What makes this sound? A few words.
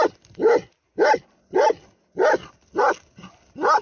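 dog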